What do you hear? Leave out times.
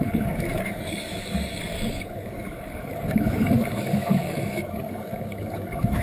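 Scuba regulator breathing underwater.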